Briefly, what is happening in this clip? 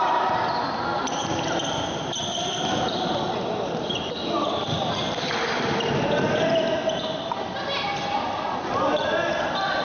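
Basketball game sounds in a large gym: a ball being dribbled under overlapping shouts and calls from players and onlookers, with short high squeaks of sneakers on the court.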